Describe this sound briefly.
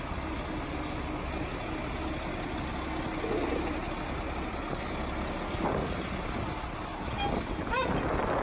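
Diesel engine of heavy Komatsu tracked earthmoving machinery running steadily at close range.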